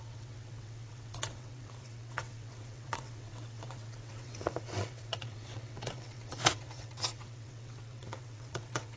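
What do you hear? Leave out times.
Scattered small clicks and ticks of a hand screwdriver turning small screws into a car stereo's metal chassis.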